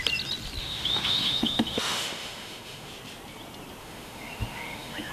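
Small birds calling over faint outdoor background noise: a quick run of four down-slurred notes about half a second in, a few thin whistles, and soft chirps near the end. The sound drops out for an instant shortly before the end.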